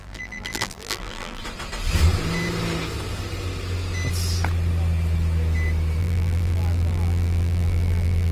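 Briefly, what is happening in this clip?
Nissan Frontier 4.0-litre V6 started.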